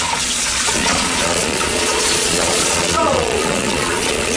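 Kitchen faucet running steadily as a pot is rinsed out in the sink.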